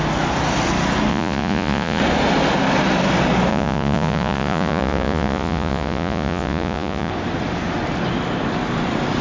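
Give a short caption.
Jet engines of a Boeing 777 running at taxi power as the airliner taxis, a steady noise with a faint low hum.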